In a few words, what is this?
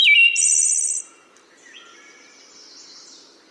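songbird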